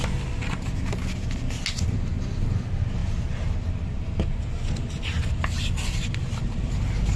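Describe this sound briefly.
Glossy pages of a large picture book being handled and turned, with scattered soft paper rustles and clicks over a steady low rumble.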